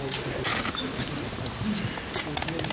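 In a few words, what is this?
bird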